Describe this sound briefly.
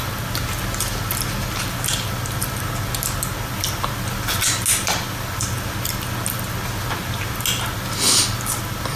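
Close-up eating sounds: a few sharp clicks and cracks.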